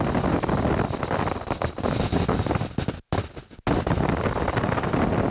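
Wind buffeting the microphone over the steady run of a Boeing PT-17 Stearman's seven-cylinder radial engine in flight, heard from the open cockpit. The sound drops out for a moment a little past two and a half seconds in.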